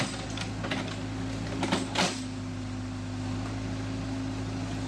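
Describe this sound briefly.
Crawler excavator's diesel engine running steadily under load while it digs, with frequent sharp knocks and clanks from the bucket and boom working the soil.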